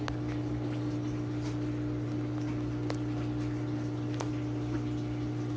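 Steady hum of an aquarium air pump driving sponge filters, with a few faint clicks.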